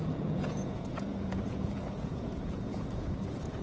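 A young grey Arabian colt walking under a rider on sand: soft hoofbeats with scattered light clicks, over a low steady hum.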